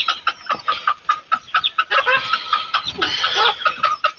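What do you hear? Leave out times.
Chickens clucking in a quick, busy run of short calls, mixed with light clinks of a steel ladle against a steel bowl.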